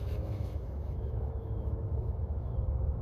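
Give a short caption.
Beagles baying faintly in the distance while running a rabbit, under a steady low rumble.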